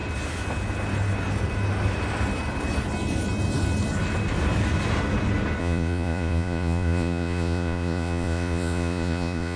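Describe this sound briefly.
Freight cars of a mixed manifest train rolling past: covered hoppers, log-loaded flatcars and gondolas give a steady deep rumble of wheels on rail.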